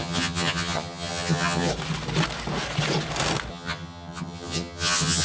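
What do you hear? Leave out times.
Coins, mostly quarters, clinking and jingling as they are handled and dropped onto a cloth bag, in many short clicks.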